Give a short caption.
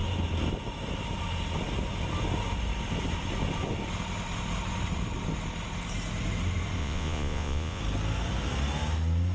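Yamaha Fazer motorcycle's inline-four engine under way.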